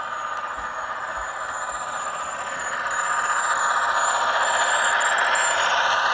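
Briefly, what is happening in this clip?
Model diesel locomotive's ESU LokSound V5 sound decoder playing diesel engine sound through its small on-board speaker, over the hum of the model running on the track.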